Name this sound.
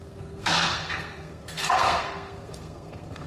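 liquid splash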